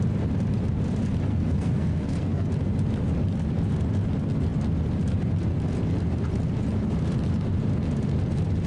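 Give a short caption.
Cabin sound of a Boeing 767-300 on its takeoff roll: the jet engines run at takeoff power with a steady, loud, deep noise.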